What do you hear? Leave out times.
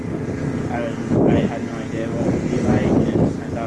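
Indistinct speech from a person talking to the group outdoors, broken by pauses.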